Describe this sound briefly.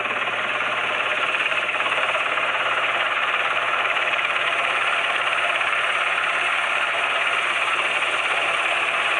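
Sikorsky UH-60 Black Hawk helicopter's rotor and twin turboshaft engines running loud and steady as it hovers in low to land.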